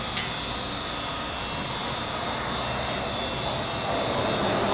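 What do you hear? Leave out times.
Steady whirring hum of the vacuum glass lifter's electric vacuum pump running while it holds a glass pane.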